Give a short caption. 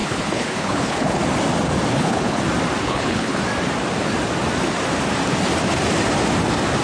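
Black Sea waves breaking and washing up onto a sandy beach: a steady hiss of surf.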